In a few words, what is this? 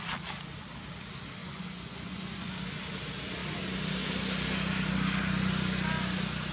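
vehicle engine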